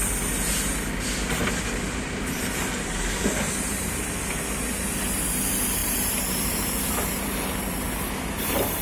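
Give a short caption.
JCB 3DX backhoe loader's diesel engine running steadily while it digs.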